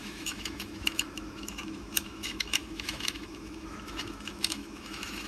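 Scattered light clicks and taps of hands working the plastic shell and antenna cables of an opened DJI Phantom 3 SE remote controller, over a low steady hum.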